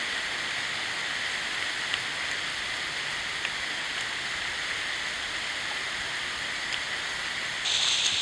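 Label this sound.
waterfall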